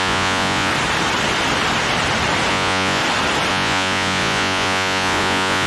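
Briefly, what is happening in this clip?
Water cascading over a waterfall of stepped rock ledges: a steady, unbroken rushing hiss.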